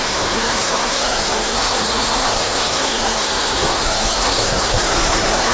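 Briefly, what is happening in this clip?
Steady rushing hiss of a waterfall.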